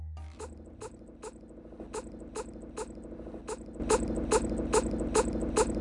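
Automatic cat feeder dispensing after a button press: a steady motor hum with regular clicks, about two a second, louder from about three and a half seconds in.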